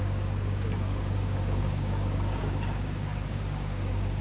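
Floodwater rushing through a washed-out road culvert: a loud, steady rushing noise with a deep rumble underneath.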